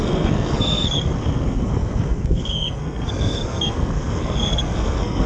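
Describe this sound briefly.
Strong wind buffeting the microphone of a camera mounted on a Phase 6 radio-controlled glider in flight, a steady dense rush of air.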